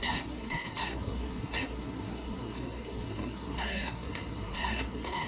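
Squeaker in a plush unicorn dog toy squeaking over and over as a small dog chews it: short, high, wavering squeaks at uneven intervals, some in quick pairs.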